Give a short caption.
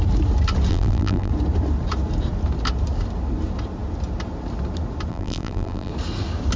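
Car driving on a rutted dirt road, heard from inside the cabin.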